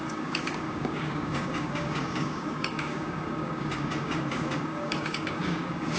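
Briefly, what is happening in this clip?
A Merkur video slot machine being played spin after spin: quick, irregular light clicks and ticks over a faint steady background hum.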